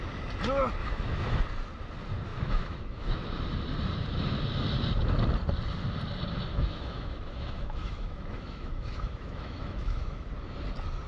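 Wind buffeting the microphone over rushing surf and whitewater splashing around a stand-up paddleboard being paddled out through breaking waves. A short vocal sound comes about half a second in, and an "Oh!" near the end.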